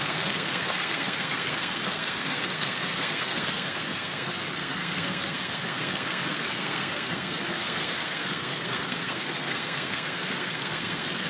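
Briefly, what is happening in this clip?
Heavy rain falling on a car's windshield and roof, heard from inside the moving car as a steady, even hiss.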